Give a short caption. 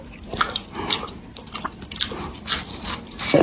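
Juicy crunching and chewing as a cat and a person bite into a slice of watermelon: a run of short, crisp bites.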